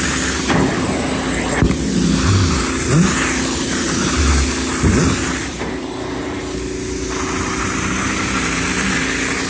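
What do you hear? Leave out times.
Upholstery extraction tool drawn over sofa fabric in repeated strokes: a steady hiss of suction and spray through the hose and wand over a steady machine hum. The hiss dips briefly several times between strokes, and there are two sharp clicks.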